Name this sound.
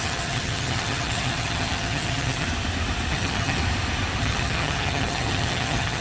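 freight train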